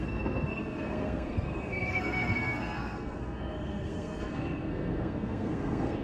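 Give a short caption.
Kintetsu 1026-series electric train arriving and braking to a stop.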